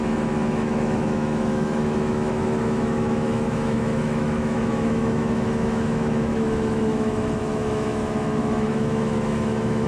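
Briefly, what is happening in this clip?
Motorboat engine running steadily at speed while towing a banana boat, with the rush of water from the wake underneath.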